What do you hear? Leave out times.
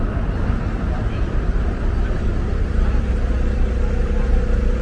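Busy street ambience: cars passing on a cobblestone road with a steady low traffic rumble and passers-by talking in the background.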